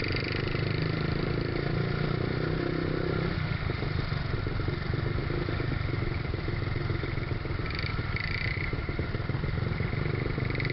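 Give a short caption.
Yamaha YZF-R125's single-cylinder four-stroke engine running at low speed as the bike creeps through traffic, picked up close by a camera mounted on the bike.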